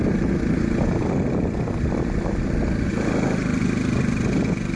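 Two-wheeler's engine running steadily while riding along a road, a continuous low drone.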